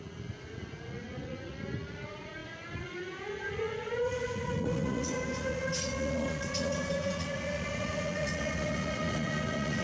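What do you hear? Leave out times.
Siemens Vectron electric locomotive pulling away with a passenger train, its traction motors whining in several tones that rise steadily in pitch as it gathers speed. It grows louder as it passes.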